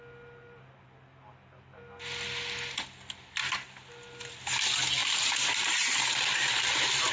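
Frozen plastic breast-milk storage bags being handled in a freezer: rustling and clattering with sharp clicks and knocks, starting a little over one and a half seconds in and loudest over the last three seconds.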